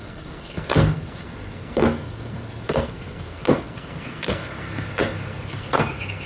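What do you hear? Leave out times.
Fingers poking into thick white slime studded with foam beads, each poke giving a short, sharp pop as air is pressed out of the slime.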